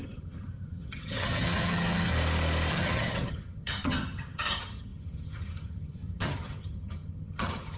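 JACK single-needle industrial sewing machine running for a short burst of stitching through sequined fabric, about two seconds long. It is followed by a few sharp clicks and knocks as the fabric and machine are handled.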